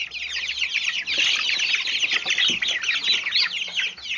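A brood of Silkie chicks, about three weeks old, peeping together in a dense, continuous chorus of many overlapping high, falling cheeps.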